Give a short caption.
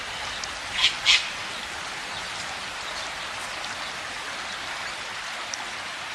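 Steady rain falling, an even hiss, with a few short bird calls over it.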